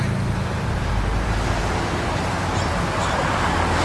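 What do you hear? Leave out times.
City street traffic: cars driving past one after another, each swelling up and fading away, about three passes, over a steady low engine hum.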